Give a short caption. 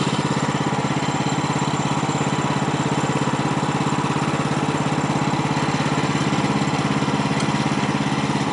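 Woodland Mills HM130MAX bandsaw mill's gasoline engine running at a steady, unchanging speed.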